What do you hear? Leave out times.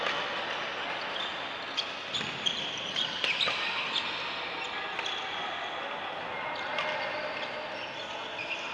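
Badminton rallies on several courts: sharp racket strikes on shuttlecocks.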